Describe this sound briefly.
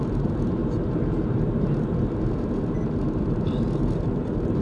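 Car road and engine noise heard from inside the cabin while driving.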